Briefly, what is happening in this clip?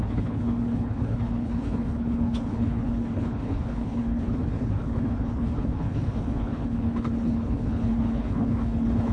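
Car driving along a road, heard from inside the cabin: a steady engine hum with low tyre and road rumble.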